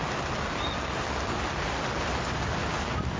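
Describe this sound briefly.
Steady rain falling.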